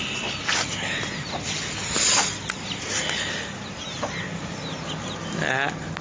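Chickens clucking in the background, with one louder cluck just before the end, among small clicks and a brief hiss about two seconds in.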